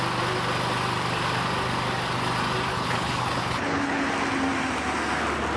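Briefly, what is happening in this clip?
Road traffic and engine noise.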